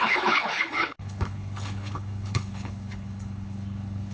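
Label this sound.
laughter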